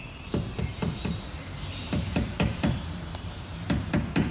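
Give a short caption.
Rubber mallet tapping a rubber edge-guard strip onto the edge of a car door: runs of quick, light knocks, several taps at a time, with short pauses between the runs.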